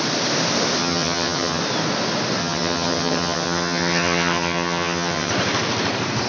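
River in flood: fast, muddy water rushing past with a steady, even roar of moving water.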